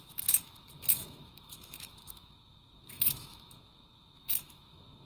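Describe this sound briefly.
Fifty-pence coins clinking against each other as they are shuffled in the hand.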